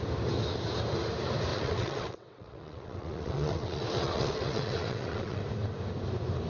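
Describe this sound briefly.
Double-stack container well cars of a BNSF intermodal freight train rolling past at close range: a steady rumble of wheels on rail with scattered clicks.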